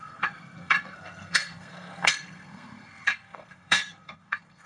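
A steel tyre bar strikes and pries at a truck tyre's bead: a series of sharp metallic knocks, six or so, under a second apart, over a faint low hum.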